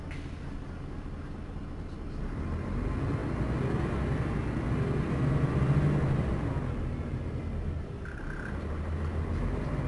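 Mercedes-Benz Citaro city bus's diesel engine running, building up in level to a peak about five and a half seconds in and then easing off. A short high beep sounds about eight seconds in.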